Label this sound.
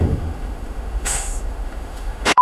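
censor bleep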